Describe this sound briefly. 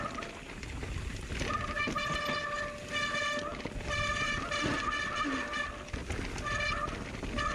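Mountain-bike tyre noise and chassis rattle on a rough trail descent.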